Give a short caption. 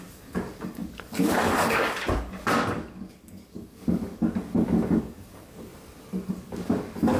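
Carbon-fibre shooting tripod being handled on a table as its legs are moved through their locking positions.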